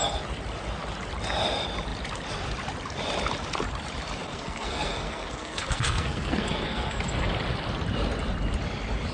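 Footsteps scuffing along an outdoor path every second or two over a steady rushing noise, with a few sharp ticks.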